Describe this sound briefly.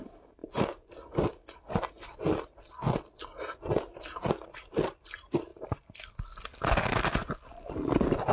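Someone chewing a mouthful of matcha-topped shaved ice.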